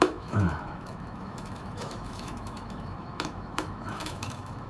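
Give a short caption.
Thin bamboo strips clicking and ticking irregularly as they are hand-woven into a plaited basket base.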